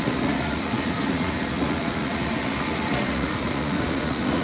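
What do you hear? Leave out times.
London Underground S7 Stock train running alongside the platform: a steady rumble of wheels on rail.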